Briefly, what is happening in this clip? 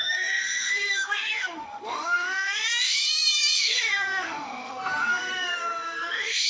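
Two cats caterwauling at each other in a standoff before a fight: long, wavering yowls that rise and fall, one after another with hardly a break.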